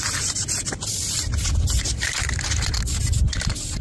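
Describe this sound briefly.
Short hissing bursts from an aerosol spray-paint can, among scattered clicks and scrapes, with wind rumbling on the microphone now and then.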